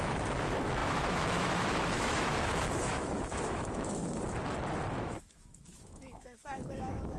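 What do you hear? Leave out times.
Wind rushing over the microphone with the rattle of a bike and its tyres running down a leaf-covered dirt trail at speed.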